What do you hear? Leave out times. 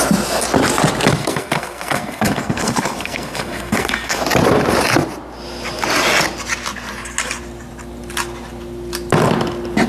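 Cardboard packaging, glued and stapled shut, torn and pulled apart by hand in irregular rips, scrapes and crinkles.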